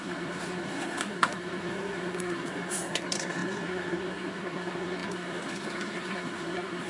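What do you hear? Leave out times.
Soda poured from plastic bottles into plastic cups: brief liquid splashes and a few light knocks of bottle and cup over a steady hum.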